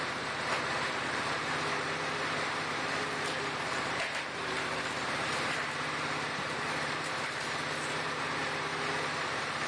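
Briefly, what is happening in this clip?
Case 444 garden tractor's single-cylinder Kohler engine running steadily, driving the hydraulic pump of a homemade log splitter. A higher tone comes and goes a few times over the steady engine note.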